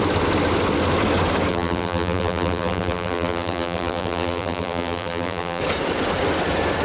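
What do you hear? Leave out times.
Diesel locomotive hauling passenger coaches passes close by: its engine drone builds as it approaches.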